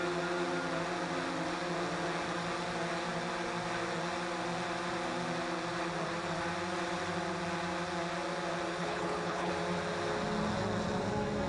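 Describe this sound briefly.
XK X380 quadcopter's brushless motors and propellers whirring steadily in flight, heard from the craft's own camera, with several tones whose pitches shift slightly as the motors change speed.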